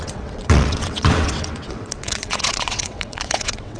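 A basketball thudding twice on a hard indoor court, about half a second apart, followed by a run of faint clicks and scuffs.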